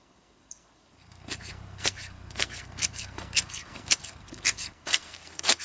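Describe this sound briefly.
Dry, woody garden cuttings rustling and crackling as they are forked out and chopped, with many sharp snaps and clicks.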